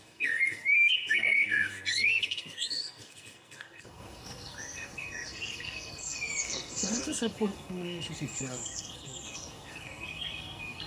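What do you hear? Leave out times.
Small birds chirping.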